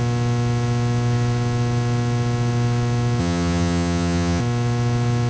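Steady electrical mains hum: a low, unchanging tone with a stack of higher overtones.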